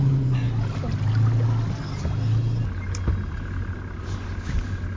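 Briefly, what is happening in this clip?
Boat's outboard motor running at low speed.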